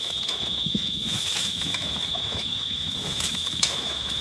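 Steady high-pitched drone of insects chirring outdoors, with a few faint taps and knocks scattered through it.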